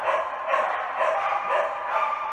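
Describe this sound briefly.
Dog barking in rapid, repeated barks, with brief lulls, with people talking in the background.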